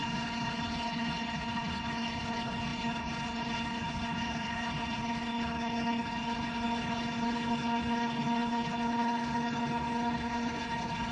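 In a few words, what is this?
RC helicopter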